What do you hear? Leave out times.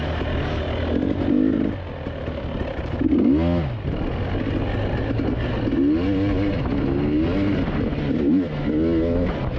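GasGas EC 300 TPI two-stroke enduro motorcycle engine being ridden on the throttle, revving up and down over and over as the rider shifts and blips through the terrain.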